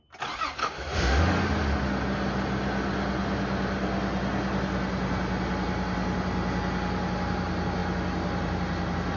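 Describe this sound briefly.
A thump.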